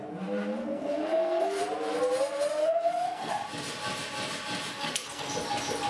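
The electric drive of a 200-weight Massey clear-space self-contained air power hammer starting up, with a rising whine as motor and compressor come up to speed over about three and a half seconds, then running steadily. A single clank comes about five seconds in.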